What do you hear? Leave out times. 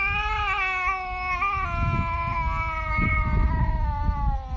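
Tabby cat yowling in long, drawn-out calls that bend up and down in pitch: a short one.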